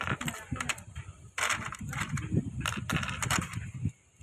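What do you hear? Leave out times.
Black plastic swivel snap hooks clicking and clattering against each other and their clear plastic box as a hand picks through them, a string of sharp, irregular clicks.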